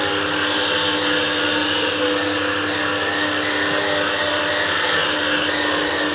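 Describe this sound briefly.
BISSELL SpinWave spin mop running, its motor humming steadily as its two spinning pads scrub a hard floor.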